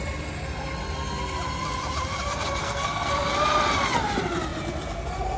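High-pitched whine of brushless electric RC racing boats running flat out on the water. One boat passes close about three and a half seconds in, getting louder and then dropping in pitch as it goes by.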